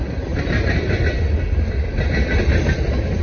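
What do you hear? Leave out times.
Loaded covered hopper cars of a freight train rolling past: a steady low rumble of steel wheels on rail.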